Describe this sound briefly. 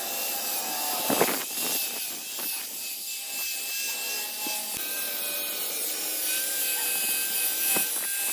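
Angle grinder with an abrasive disc running steadily with a high whine and a rasping hiss as it grinds the teeth of a truck differential's spiral bevel pinion.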